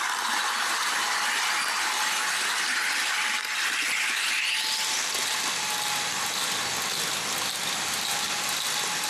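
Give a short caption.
HO scale model train running along the track right at the microphone: a steady mechanical whir of small gearing with fine, rapid wheel clicking on the rails.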